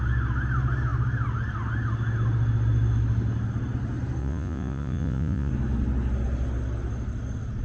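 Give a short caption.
Emergency vehicle siren passing through city traffic.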